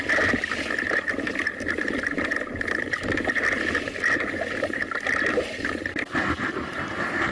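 Loud rushing and splashing of choppy sea water against a fishing kayak's hull, mixed with wind on the kayak-mounted camera's microphone.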